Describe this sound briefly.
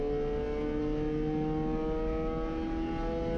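B-Spec race car's engine at sustained full throttle, recorded onboard, its pitch climbing slowly through a long pull. The engines of other cars running close behind are heard too, with steady wind and road noise.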